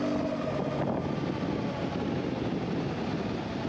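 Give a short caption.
CFMOTO 450MT parallel-twin engine pulling along a gravel road. The engine note climbs, breaks briefly and climbs again several times as the rider shifts gears.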